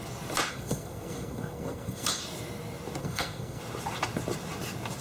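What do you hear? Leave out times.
Light, sharp clicks and snaps at irregular intervals, about half a dozen, as the sunshade's side straps are hooked onto the small hooks along the Jeep's roof rail.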